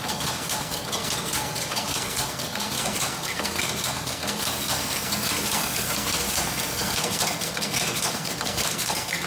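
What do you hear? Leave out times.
Automatic metal zipper slider inserting machine running, making a fast, continuous mechanical clatter of rapid clicks and rattles.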